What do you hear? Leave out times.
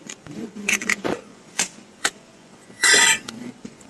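Raw eggs being cracked into a steel bowl: scattered clicks and taps of eggshell.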